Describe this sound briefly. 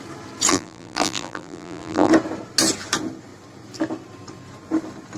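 Spatula stirring and scraping moong dal and fish pieces in a metal wok, with irregular sharp knocks against the pan.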